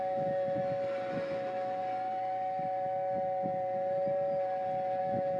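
Toy train's horn sounding one long, steady two-note chord that stops near the end, over the clicking and rumble of the train running on its track.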